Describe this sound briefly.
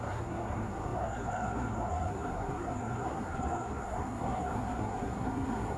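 Osaka Metro 23 series subway car, refurbished with a Hitachi IGBT inverter, running through a tunnel and heard from inside the car. A steady rumble of wheels on rail lies under steady whining tones.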